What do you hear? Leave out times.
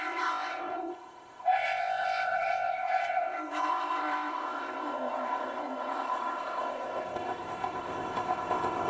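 WAP-7 electric locomotive's multi-tone air horn sounding two long blasts.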